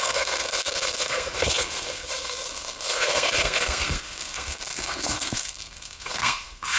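Diamond painting canvas under its clear plastic film crinkling and rustling in uneven bursts as it is unrolled and flattened, with one sharp tap near the end.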